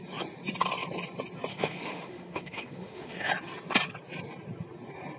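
Scattered light clicks and rattles of dry cat kibble being tipped from a plastic bottle onto a board for kittens.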